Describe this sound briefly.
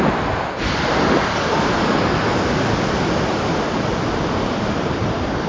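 Ocean surf breaking and washing up a sandy beach in a steady wash, with wind rumbling on the microphone.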